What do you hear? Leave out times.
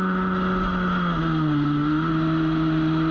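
Pit bike engine running hard, its pitch climbing slowly.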